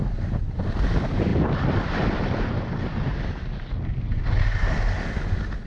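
Skis scraping and hissing over firm, bumpy snow, surging twice with the turns, about one and a half seconds in and again about four and a half seconds in. Wind rumbles on the head-mounted action camera's microphone throughout.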